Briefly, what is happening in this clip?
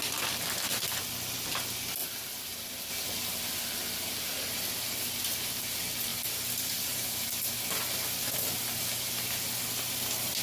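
Raw ground bison sizzling in a hot non-stick frying pan.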